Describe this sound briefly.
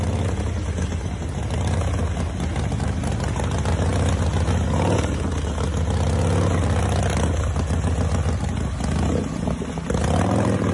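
Heavily customised Harley-Davidson chopper's V-twin engine running and being revved, its pitch rising and falling again and again.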